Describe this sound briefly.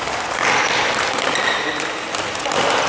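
Futsal players' shoe soles squeaking on a wooden gym floor: several short, high squeaks as they run and turn, mixed with the knocks of the ball being kicked and footsteps, echoing in a large sports hall.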